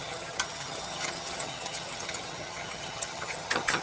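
Wire whisk stirring a thick yogurt-and-spice marinade in a plastic bowl, its wires clicking against the bowl now and then, with a quick run of clicks near the end. A steady background noise runs underneath.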